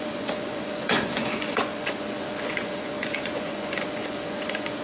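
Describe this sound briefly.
Irregular light metallic clicks and knocks from a hand tool working on a wheelbarrow's handle fittings.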